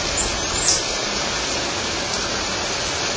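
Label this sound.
squirrel monkey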